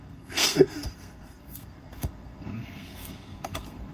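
Pokémon trading cards handled in a stack: a card slid off the front with a short swish about half a second in, then a few light clicks and a soft rustle of card stock as the next cards are flipped.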